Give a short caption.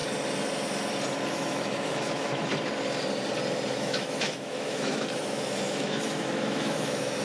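John Deere 2038R tractor's three-cylinder diesel running steady near full throttle, about 2,700 RPM, driving the 270B backhoe's hydraulics, with a few short knocks and scrapes as the bucket digs at a rock.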